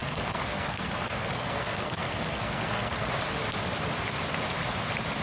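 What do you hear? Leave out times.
Steady gentle rain falling on wet grass, puddles and tree leaves, with scattered single drops ticking a little louder now and then. The sound cuts out for an instant late on.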